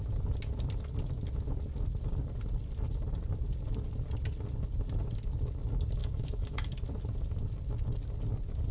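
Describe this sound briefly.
Split-log campfire burning: a steady low rumble of flame with irregular sharp crackles and pops from the wood.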